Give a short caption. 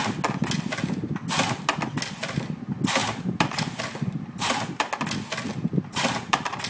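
Air-driven Star sizer-lubricator cycling under foot-pedal control: a 10-inch double-acting air cylinder drives the ram through stroke after stroke, sizing cast bullets.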